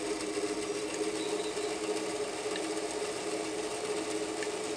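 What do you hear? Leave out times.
Jet 14-inch bandsaw, converted to a treadmill DC motor on a speed controller, running at a steady speed: an even motor hum with the blade and wheels turning.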